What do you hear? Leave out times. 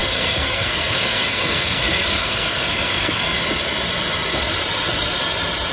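Narrow-gauge steam locomotive hissing steadily with escaping steam.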